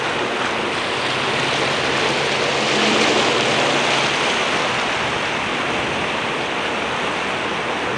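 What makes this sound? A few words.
harbour water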